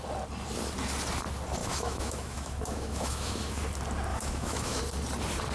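Konig self-tensioning snow chain being pulled tight: scattered sharp clicks from the ratchet tensioner and the steel links, over faint handling noise.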